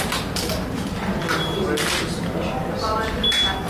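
Camera shutter clicks and a studio flash firing during a shoot: several sharp clicks, two of them followed by a short high beep, with low voices murmuring.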